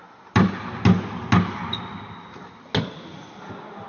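Basketball bouncing on a hardwood gym floor, each bounce echoing in the large hall: three bounces about half a second apart, then one more after a pause.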